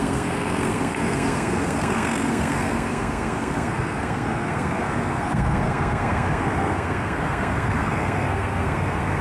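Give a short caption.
Steady hum of city road traffic, cars passing without a break.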